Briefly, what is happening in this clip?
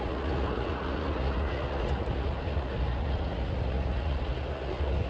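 Wind rushing over the microphone and road noise from riding a bicycle fast through city traffic, a steady loud rumble throughout.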